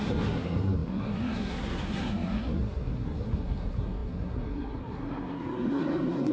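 Bugatti Veyron's quad-turbocharged W16 engine pulling through its newly fitted Opus exhaust. The engine note climbs as the car accelerates near the start, with a rushing hiss after it, and climbs again near the end.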